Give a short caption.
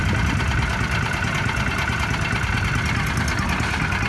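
A used 5-horsepower single-cylinder petrol engine on test, running at idle with an uneven pulsing beat.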